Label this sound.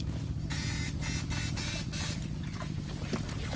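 water splashing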